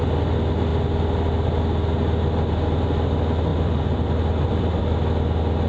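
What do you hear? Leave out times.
Robin DR400's 180 hp four-cylinder Lycoming engine and propeller running steadily at cruise power, heard inside the cockpit as a loud, even drone with a deep hum.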